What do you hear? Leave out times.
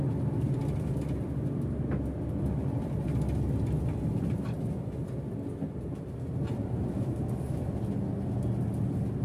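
A Hino RK8 bus's six-cylinder diesel engine runs steadily while the bus is under way, over a constant drone of tyre and road noise.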